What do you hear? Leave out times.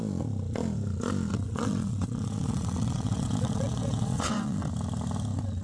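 Single-cylinder motorcycle engine, a CG-type motor bored out to 70 mm (over 300 cc), running stationary and revved again and again, its pitch climbing and falling, with many sharp cracks throughout.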